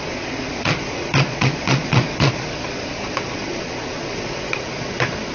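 Six quick hammer-knocks, about four a second, on a screwdriver held as a punch to drive a steel pin out of an airsoft Glock 18 slide resting on cloth, followed by a few lighter clicks as the parts are handled.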